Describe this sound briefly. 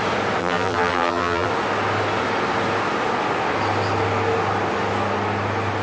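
Steady ambient background noise with a constant low mechanical hum, even throughout, with no distinct hoofbeats or other single sounds standing out.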